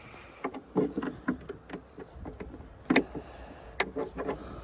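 Handling noises in a car: rustling with several sharp clicks and knocks, about a second in, near three seconds and again near four, as a charging lead is plugged into the car's 12-volt socket.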